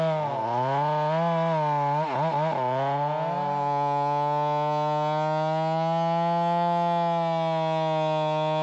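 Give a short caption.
Stihl MS 462 two-stroke chainsaw noodling a log round, cutting along the grain. The engine's pitch repeatedly sags and recovers as the chain bites and clears.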